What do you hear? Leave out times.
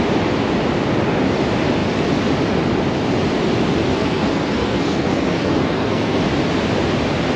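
Waterfall: a loud, steady rush of falling water that holds evenly throughout.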